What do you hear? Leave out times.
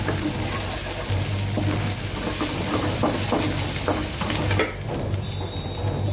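Shallots, garlic and bird's-eye chillies sizzling in hot oil in a nonstick wok while a wooden spatula stirs them, scraping and tapping the pan, as they start to char and caramelize.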